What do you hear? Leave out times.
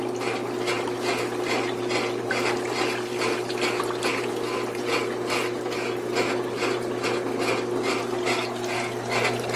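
Antique Automatic Electric Washer Co. electric washing machine running.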